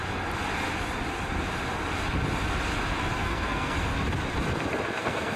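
Crawler bulldozer's diesel engine running steadily under load as it pushes dirt with its blade.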